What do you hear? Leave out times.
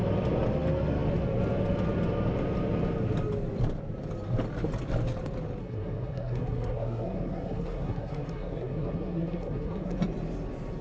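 Tractor engine running under load, heard from inside the cab, its pitch rising and falling a few times as engine speed changes.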